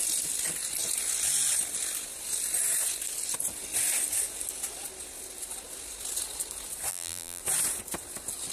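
Dry fallen pine branches being thrown onto an open car trailer: about six short rustling, clattering crashes, a second or more apart.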